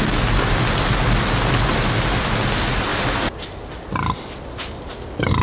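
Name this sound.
rain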